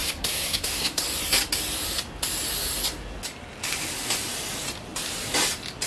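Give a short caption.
Aerosol spray can of sandable automotive primer hissing in passes, broken by many brief stops as the nozzle is let go, with a few sharp clicks.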